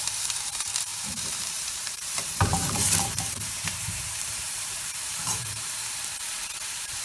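Diced onion sizzling in oil in a stainless-steel frying pan while being stirred with a metal spoon, with the spoon scraping and knocking against the pan a few times, most strongly about two and a half seconds in.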